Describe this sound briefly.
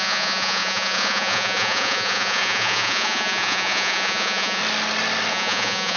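Toyota 2H turbo-diesel straight-six in a Galion 503 motor grader running steadily as the grader drives and works the gravel road, with a high steady whine over the engine note.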